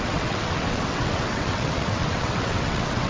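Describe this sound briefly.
Steady, even rush of water from a long cascading waterfall.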